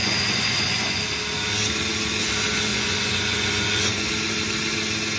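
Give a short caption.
Pedestal grinder with an abrasive disc spinning steadily with a constant motor hum, while the teeth of a large metal gear are ground against it in repeated short passes, each a brief harsher burst of grinding.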